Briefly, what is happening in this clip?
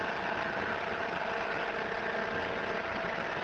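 Bulk bag unloading machinery running steadily with a low hum.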